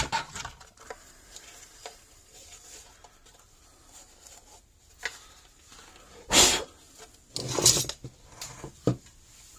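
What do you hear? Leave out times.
Hard plastic case halves of a battery fence energizer being handled and set on a wooden workbench: scattered knocks and clatters.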